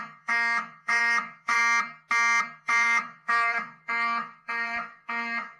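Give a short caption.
Fire alarm horns sounding in alarm after a manual pull station has been pulled.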